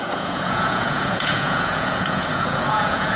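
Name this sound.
room noise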